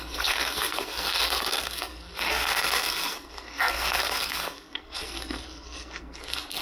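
Thick plastic bubble wrap crinkling and crackling as it is squeezed and turned over by hand, in several spells of handling. It goes quieter for the last couple of seconds, with small snips as scissors cut into the wrap.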